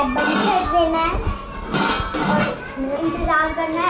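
A young child talking, with stainless steel cookware clinking sharply as a steel lid and pot are handled, once about half a second in and again at about two seconds.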